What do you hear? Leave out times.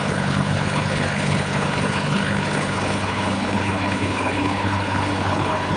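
New Holland 3600-2 tractor's three-cylinder diesel engine running steadily.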